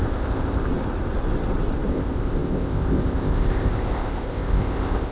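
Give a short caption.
Motorcycle engine running steadily at cruising speed, with wind rushing over the rider's camera microphone.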